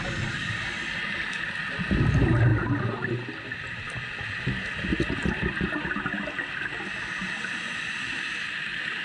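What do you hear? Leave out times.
Scuba regulator exhaust bubbles heard underwater through the camera housing.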